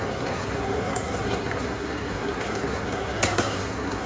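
Egg curry gravy simmering in a non-stick pan on an induction cooktop, a steady sizzling hiss. About three and a half seconds in, a steel spoon clicks against the pan as the curry is stirred.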